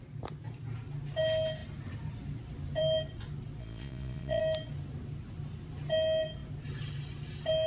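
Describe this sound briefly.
Dover traction elevator car descending.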